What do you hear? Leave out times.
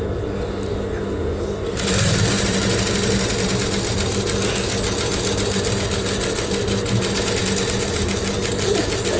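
Electric sewing machine running continuously as it stitches a collar seam, its sound shifting as the speed changes.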